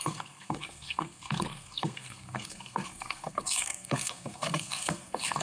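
A metal spoon stirring thick flour batter in a plastic bowl: irregular wet clicks and scrapes, a few a second.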